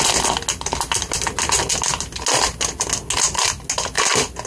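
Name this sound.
card pack wrapper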